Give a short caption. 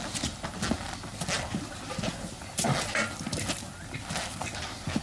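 Scattered footsteps and knocks on a wooden floor, with small handling noises.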